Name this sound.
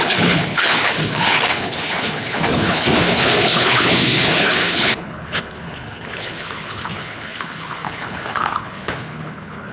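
coffee pouring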